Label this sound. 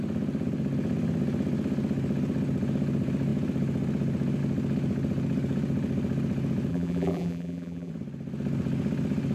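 motorcycle exhaust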